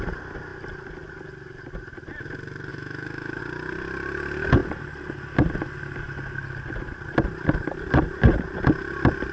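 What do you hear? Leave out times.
Dirt bike engine running at a fairly steady speed while riding.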